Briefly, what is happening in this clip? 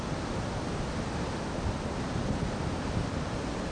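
Steady rush of river water pouring through a dam's spillway and churning into whitewater below.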